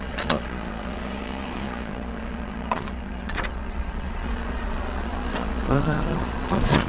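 Refuse lorry engine running steadily at idle, with a few sharp knocks from plastic wheelie bins being grabbed and pulled out. A brief voice comes near the end.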